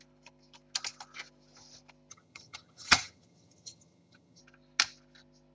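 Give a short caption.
Plastic clips of a Toshiba Satellite C55 laptop's bottom case clicking as the case is pried apart with a prying tool: a run of small clicks.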